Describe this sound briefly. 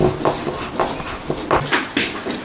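Hands working small bike parts: irregular clicks and taps of plastic and metal as a pedal-assist sensor magnet disc and screws are set down on a board.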